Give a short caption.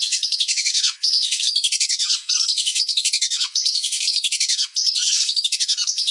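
Lesser whistling ducks calling, many at once.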